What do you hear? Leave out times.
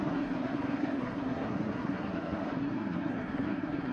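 Diesel engines of Kenworth semi trucks running at low speed as they move past. The first truck gives a steady low hum.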